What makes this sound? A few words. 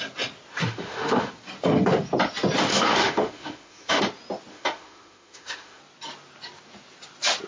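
hammer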